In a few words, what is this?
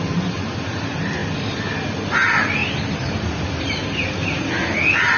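bird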